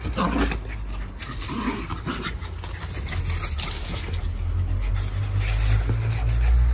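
Jack Russell terriers play-fighting, making short dog sounds a few times, about half a second in and again around one and a half seconds in, over a steady low rumble.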